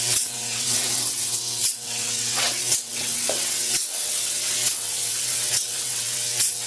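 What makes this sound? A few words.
Jacob's ladder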